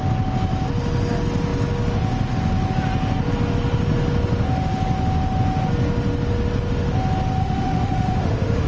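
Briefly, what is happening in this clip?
Container flat wagons of a freight train rolling slowly past during shunting, a steady low noise from the wheels and bogies.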